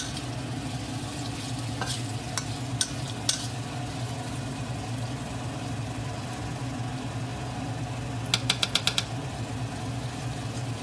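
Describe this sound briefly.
Spatula stirring and scraping dried chillies and garlic round a wok as they fry gently in oil with a light sizzle, over a steady low hum. The spatula clicks against the pan now and then.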